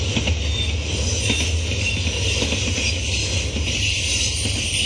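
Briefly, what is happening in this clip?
Double-stack intermodal freight train's container well cars rolling steadily past: a continuous low rumble of wheels on rail with a hiss and scattered clicks.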